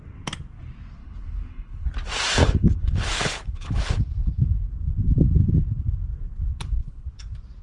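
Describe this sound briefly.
Metal hand tool scraping and raking loose potting soil out of an azalea's root ball.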